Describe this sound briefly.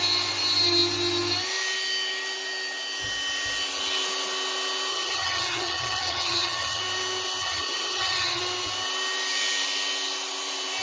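Dremel rotary tool running at high speed, its bit carving into wood. The motor's whine holds steady but wavers slightly in pitch as the bit presses into the wood.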